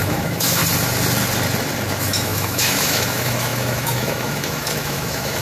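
Beaten egg sizzling in a hot aluminium wok as it is spooned over eggplant slices, a steady hiss with a few sharp clinks of a metal spoon against the pan and bowl.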